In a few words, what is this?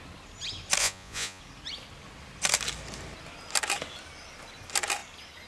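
camera shutter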